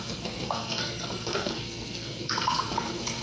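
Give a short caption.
Water boiling in a pot, with a constant irregular patter of small bubbling pops and splashes.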